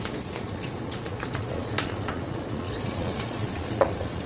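Nigella seeds and green chillies sizzling in hot oil in a kadai, a steady hiss with scattered small pops and a sharper click about four seconds in.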